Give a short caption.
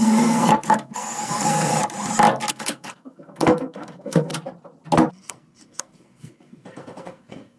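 Clicks, taps and clatter of hands working metal hardware and tools.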